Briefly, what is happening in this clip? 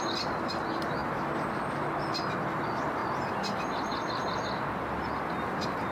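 A small songbird chirping over a steady background rush with a low hum.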